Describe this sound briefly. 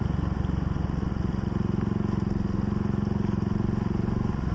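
Motorcycle engine running on the move.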